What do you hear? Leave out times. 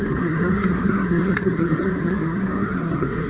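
Fire apparatus diesel engine running steadily with a low hum, under a broad rushing noise.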